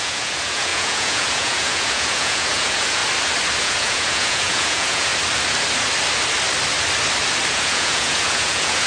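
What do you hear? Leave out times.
Water sheeting down the walls of a cascade fountain and splashing into its trough, a steady hiss of falling water.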